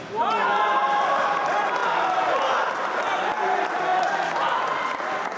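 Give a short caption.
Badminton play on an indoor court: sharp racket strikes on the shuttlecock and short squeaks of shoes on the court floor.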